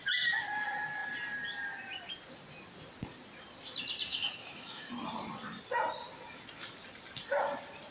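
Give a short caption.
Birds calling at dawn over a steady high-pitched insect drone.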